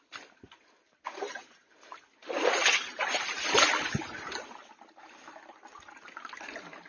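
Shallow rocky stream trickling, with footsteps splashing and scuffing through the water and over the stones, loudest about two and a half to three and a half seconds in.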